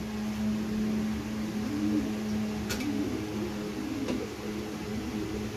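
A steady mechanical hum, with a few light clicks of small metal airgun parts being handled, about two and a half seconds in and again about a second and a half later.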